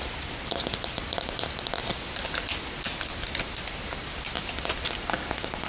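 Blue plastic glasses being handled close to the microphone: a quick, irregular run of small sharp plastic clicks, taps and scratches.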